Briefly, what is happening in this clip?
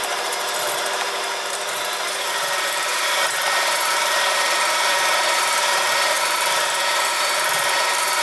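Electric mixer with a whisk attachment running steadily as it whips egg whites from a thin froth into a thick white meringue foam.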